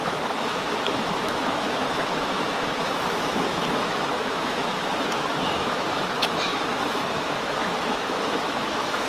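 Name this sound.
stream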